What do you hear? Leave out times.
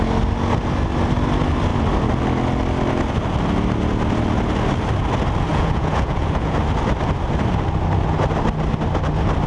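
KTM 1290 Super Duke R's V-twin engine running under way.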